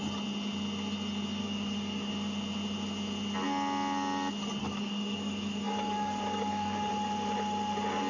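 CNC machining center's spindle running a single-insert finish boring head through a cylinder bore in an aluminum LS block, with coolant spraying: a steady machine hum. A higher ringing tone comes in for about a second roughly every four and a half seconds, and another steady tone joins about five and a half seconds in.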